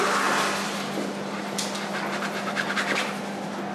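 Palette knife scraping and dragging thick oil paint across a canvas: one long rasping stroke at the start, then a few shorter scrapes.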